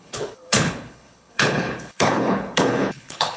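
A meat cleaver chops through a rack of lamb ribs on a wooden tree-stump block. There are five heavy, sharp chops, roughly a second apart or less, each trailing off briefly.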